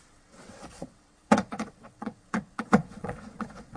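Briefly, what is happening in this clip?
Screwdriver working out the screws of a plastic lower dash trim panel.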